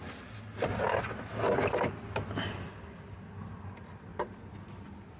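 Plastic under-dash air duct being worked loose and pulled out: two short bursts of plastic scraping and clattering about a half and one and a half seconds in, followed by a few light clicks.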